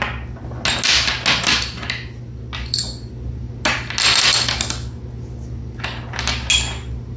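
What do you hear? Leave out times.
Plastic magnetic building sticks and steel balls clicking and clattering as they are handled, pulled apart and set down on a wooden table, in several short irregular clusters.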